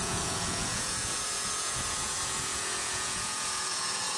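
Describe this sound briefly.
Automatic wood-turning lathe for making rolling pins running, its cutter shaving a spinning wooden blank with a steady high hiss over the machine's running noise.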